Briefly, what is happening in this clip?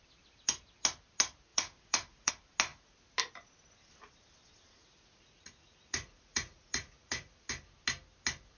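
Blacksmith's hand hammer striking red-hot steel on an anvil wrapped in chain to damp its ring.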